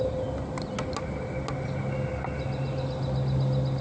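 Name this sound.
songbird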